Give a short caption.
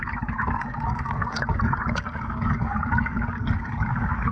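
Scuba diver's regulator breathing underwater.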